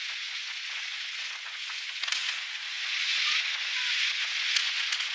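Fireworks display: a steady crackling hiss, with a few sharp cracks about two seconds in, near five seconds and at the end.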